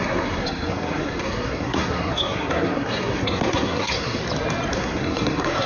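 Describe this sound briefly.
A few sharp ticks of a table tennis ball bouncing.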